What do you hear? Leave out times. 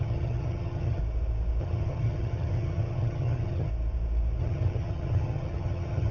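Cessna 152's four-cylinder Lycoming O-235 engine and propeller heard from inside the cockpit.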